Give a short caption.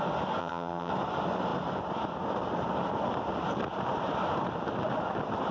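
Metro train running through a tunnel, heard from inside the car by the door: a steady loud roar and rumble of wheels on rails. Over it runs a whine that wavers slightly in pitch.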